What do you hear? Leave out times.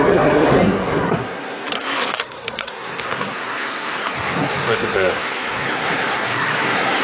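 Steady rushing noise of wind and river water on the camera's microphone.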